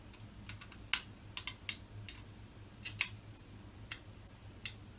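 Sparse small clicks and taps of a small plastic part being handled and fitted in the fingers, about a dozen, most of them between a half and three and a half seconds in, the loudest about a second in.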